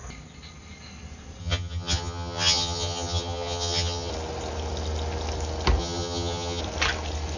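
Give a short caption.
Small plastic toy dishes and cups clattering, clicking and knocking as they are handled in a plastic toy kitchen sink.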